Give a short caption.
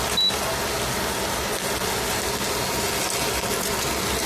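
Whole sardines cooking on aluminium foil in a pan, sizzling over a steady hum.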